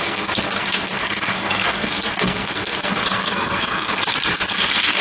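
Egg-coated shami kababs shallow-frying in hot oil in a pan: a steady sizzle full of fine crackles, with a single knock about two seconds in.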